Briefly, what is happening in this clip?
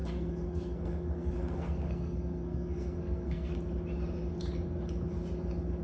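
Someone eating a meal: soft chewing and a few light, scattered clicks, over a steady low hum from an appliance or fan.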